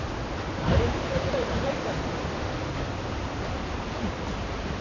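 Steady rushing of falling water, with a thump about a second in and a brief snatch of a voice just after.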